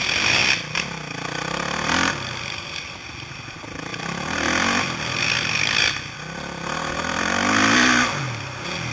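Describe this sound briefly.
Four-stroke 450cc motocross bike engines riding a dirt track, the revs rising and falling again and again as the throttle is opened and shut.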